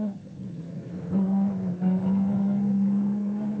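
Off-road race vehicle's engine held at high revs under full throttle, getting louder and rising a little in pitch about a second in, then holding a steady note.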